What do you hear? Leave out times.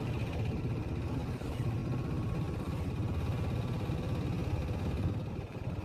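Auto-rickshaw engine running as it drives through traffic, heard from inside the open cabin with road noise. Vehicle horns toot now and then.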